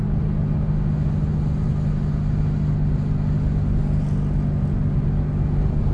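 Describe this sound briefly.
Road vehicle engine running steadily under a low rumble while moving.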